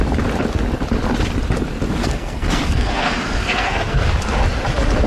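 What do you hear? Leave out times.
Wind buffeting the microphone as a mountain bike rides fast down a rough dirt trail, with steady rumble and frequent knocks and clatter from the bike over rocks and roots.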